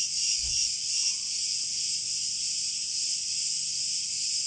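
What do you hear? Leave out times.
Chorus of cicadas at midday: a dense, high-pitched, shrill buzz.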